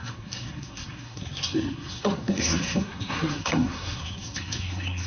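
Chowmein noodles being eaten fast by two people: wet slurping and chewing, with forks clicking against plates, the sharpest clicks a little after two seconds and just before four seconds in, over a low steady hum.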